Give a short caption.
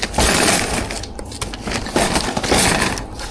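Irregular crinkling of packaging with scattered sharp knocks, from goods being handled.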